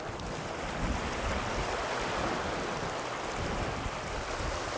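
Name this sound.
ocean waves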